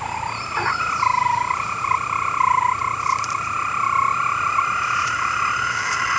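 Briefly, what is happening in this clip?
A rooster giving one unusually long, drawn-out crow. It dips in pitch early.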